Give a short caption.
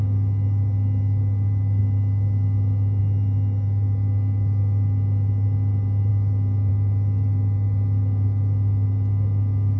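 Steady cabin drone of a CRJ-700 climbing out after takeoff, its rear-mounted General Electric CF34 turbofans at climb power. A loud, unbroken low hum with several steady whining tones above it.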